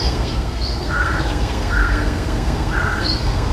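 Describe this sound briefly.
Birds calling: short harsh calls repeated in small clusters, with brief high chirps scattered between, over a steady low rumble.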